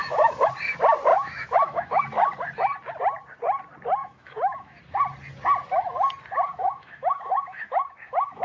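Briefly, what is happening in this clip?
Zebras calling.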